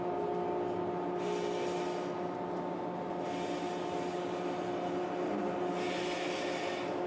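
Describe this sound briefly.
Inside a 415-series AC/DC electric train standing at a station: a steady hum of its onboard equipment with several even tones over a soft hiss.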